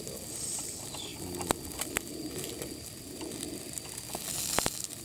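Chicken thigh pieces and a thick omelette sizzling over a small charcoal grill, with scattered sharp clicks and crackles; the loudest click comes near the end. A low wavering sound runs underneath for much of it.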